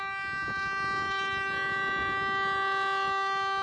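Boat air horn sounding one long, steady blast at a single pitch with strong overtones.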